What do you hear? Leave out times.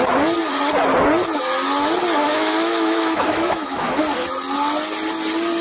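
Turbocharged Toyota 1JZ straight-six in a Nissan 240SX drift car, revving up and falling back again and again through a drift run, with tyres squealing.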